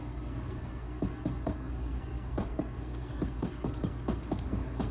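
A dozen or so light, irregular taps and clicks over a low, steady hum.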